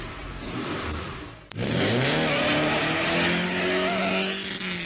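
Car engine sounds: a loud rushing hiss for about the first second and a half, then a sharp click and an engine revving up and holding a steady note.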